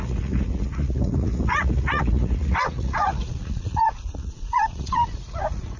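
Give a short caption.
Bay dogs barking over and over in short, quick barks while baying a bunch of cattle.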